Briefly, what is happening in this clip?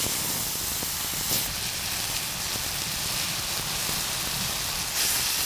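Pork and kimchi sizzling steadily on a hot cast-iron cauldron-lid griddle as they are stir-fried with a wooden spatula and a metal spoon.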